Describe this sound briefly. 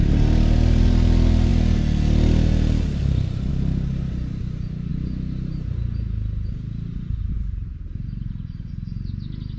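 Segway Snarler AT6 L ATV's 570 cc single-cylinder four-stroke engine pulling away loudly, fading into the distance.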